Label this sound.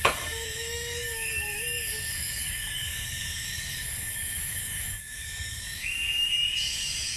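insects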